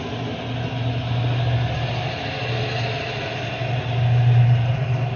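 Hydro-jetter (high-pressure water jetting machine) running: a steady low machine hum that swells louder about three and a half seconds in.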